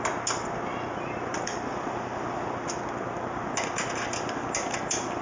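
Hand screwdriver driving the screws that fasten a power supply to the back of a steel PC case: scattered small metallic clicks and ticks, bunched about three and a half to four and a half seconds in, over a steady background hiss.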